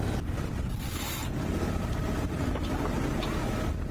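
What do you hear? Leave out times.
Low motor drone aboard a boat on the water, with wind rumbling on the microphone.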